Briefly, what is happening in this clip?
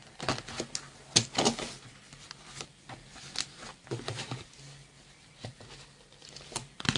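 Paper notebook pages being flipped and riffled, and a black-covered ring-binder planner being handled and tapped, giving bursts of rustling paper and light clicks and scratches that come and go.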